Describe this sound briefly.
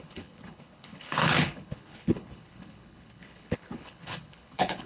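Scattered clicks and knocks of a hand tool and parts being handled inside an open car door, at the door lock actuator.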